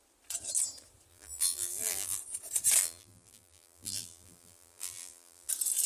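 A few short rustling and clinking noises close by, loudest about a second and two and a half seconds in, with a brief murmur of a voice around one and a half seconds in.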